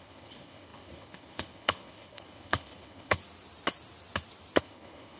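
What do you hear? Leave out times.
A small blade chopping into dry sticks held against a log, cutting kindling.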